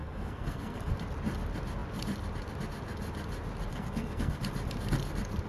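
Folding multi-tool knife blade scraping along fibreglass-reinforced filament packing tape on a cardboard box: a steady scratchy rasp with faint ticks. The blade is failing to cut through the tape.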